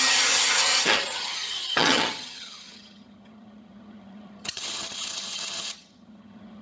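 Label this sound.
angle grinder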